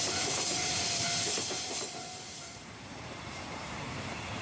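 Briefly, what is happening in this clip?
Freight train hauled by an EF81 electric locomotive passing close by.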